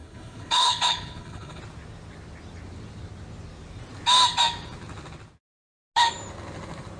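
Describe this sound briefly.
Pheasant calling.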